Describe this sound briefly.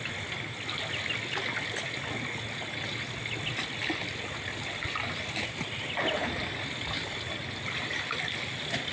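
Muddy water sloshing and splashing as people wade and work in a shallow flooded pool, with scattered short knocks and clicks over a steady high whine.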